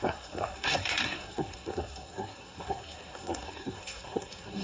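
Beef bulalo broth boiling in an open stockpot, bubbling with many small irregular pops, with a louder knock about half a second in.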